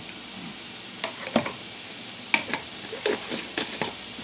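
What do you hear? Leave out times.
Minced garlic frying in oil in a nonstick pan, a steady sizzle while it is browned. Over it come a handful of sharp knocks and clicks from the spatula and kitchen handling.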